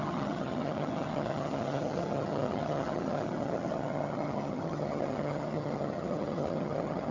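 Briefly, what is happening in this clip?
Twin-engine jet airliner on final approach, its engine drone building over a steady roar of distant road traffic.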